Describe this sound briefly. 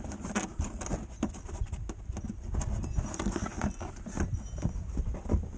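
Hand tools and metal parts being handled during car repair work: irregular clicks, knocks and clinks.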